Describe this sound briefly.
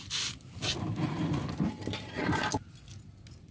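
Rustling and scraping from hands at work over a pot of soil while sowing seeds.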